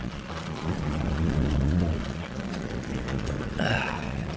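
Heavy rain and hail striking a wooden deck, a dense hiss full of small hits. A short, louder sound with a falling pitch cuts in about four seconds in.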